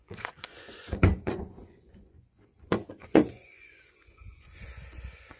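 Car hood being unlatched and lifted open: a series of sharp clacks and knocks, the loudest about one and a half seconds in, with two more close together near three and a half seconds in.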